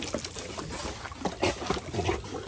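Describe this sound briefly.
Labrador retriever swimming and paddling hard in water, making irregular splashes and sloshing.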